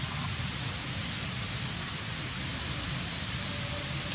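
Steady outdoor background noise: a low, uneven rumble like wind on the microphone under a constant high hiss, with no distinct events.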